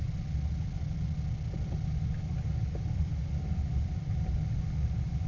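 A steady low background rumble, even in level, with a faint steady whine above it.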